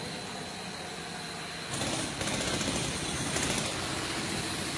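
PVC fibre-reinforced garden hose production line running: steady machine noise with a thin high whine throughout, getting louder about one and a half seconds in.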